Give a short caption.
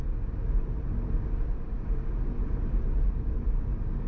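Car driving along, a steady low rumble of road and engine noise.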